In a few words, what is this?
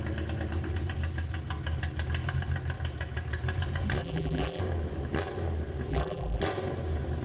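car engine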